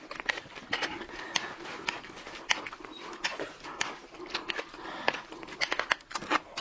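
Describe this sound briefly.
Close-up eating sounds: chewing and wet smacking with many small clicks, broken by several loud, short slurps of noodles.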